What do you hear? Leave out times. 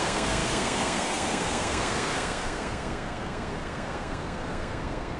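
Shallow river water rushing over a small cascade in the riverbed.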